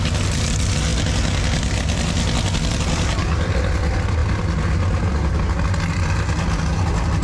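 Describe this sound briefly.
Steady low engine drone heard from inside a vehicle cabin.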